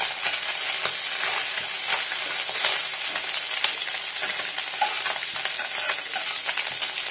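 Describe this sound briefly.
Small whole fish sizzling steadily as they fry in hot oil in a frying pan, with a metal spatula scraping and tapping in the pan now and then as it turns them.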